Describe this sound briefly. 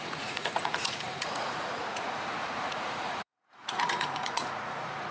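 Gas station fuel pump running while it dispenses gasoline into a car, a steady whirring hiss with scattered mechanical clicks.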